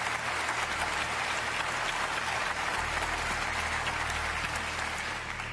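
Studio audience applauding, dying away near the end.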